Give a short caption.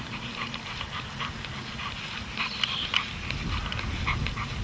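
Doberman panting in short, quick breaths while trotting at heel.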